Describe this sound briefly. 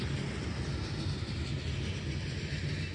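Freight cars of a CSX train rolling past: a steady rumble of steel wheels on the rails, with clickety-clack as the trucks cross the rail joints.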